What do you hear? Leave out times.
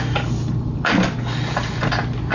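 Irregular metal clinks, knocks and scrapes of pliers gripping and turning the brass pipe fittings on top of a small electric water heater, with several sharper clanks.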